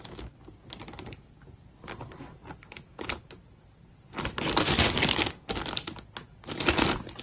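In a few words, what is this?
plastic bag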